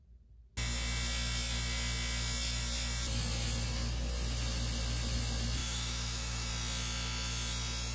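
Bench grinder's electric motor running with a steady hum, starting abruptly about half a second in and cutting off shortly before the end. In the middle the sound roughens as the drill's steel spindle and pinion gear are pressed against the wheel to polish them.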